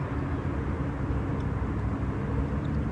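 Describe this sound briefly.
Steady low rumble of distant engine noise, with a faint shifting hum.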